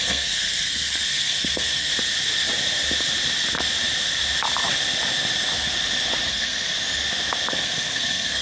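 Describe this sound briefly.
A steady, faint chorus of insects, two unbroken high drones.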